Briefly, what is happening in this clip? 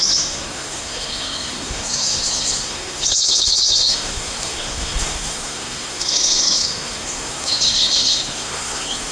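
Small birds singing in quiet open countryside.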